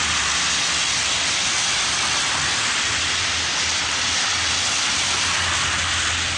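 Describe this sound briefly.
Heavy rain pouring down on a street and pavement, a steady loud hiss.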